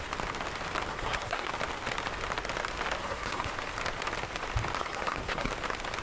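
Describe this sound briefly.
Light rain falling on an umbrella: a steady, dense run of small drop ticks.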